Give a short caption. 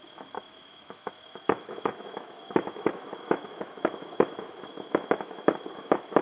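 A distant fireworks display.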